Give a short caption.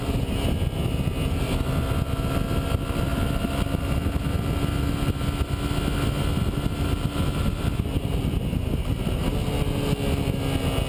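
Stock Yamaha R15's single-cylinder four-stroke engine running at about 90 to 100 km/h, heard from the handlebar-mounted camera, its pitch rising and falling slowly as the throttle changes.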